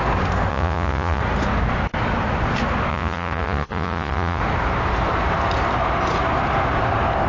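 Steady outdoor background noise with a low rumble, cutting out briefly twice, about two and three and a half seconds in.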